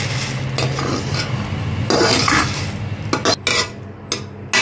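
Perforated metal ladle scraping dry roasted vermicelli out of a kadai onto a stainless steel plate, the strands rustling as they fall. Several sharp metal clinks of the ladle against the pans follow in the second half.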